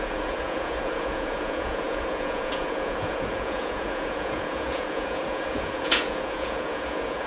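Steady machine hum with several faint steady tones under it. A few light clicks of hand tools on motorcycle parts sound over it, the sharpest about five and a half seconds in.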